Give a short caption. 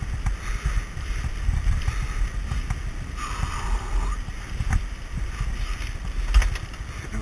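Mountain bike rolling along a gravel forest trail: a steady low rumble of tyres on gravel and wind.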